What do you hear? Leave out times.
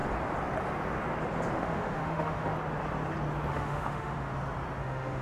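Steady road traffic, cars going by in a continuous wash of tyre and engine noise.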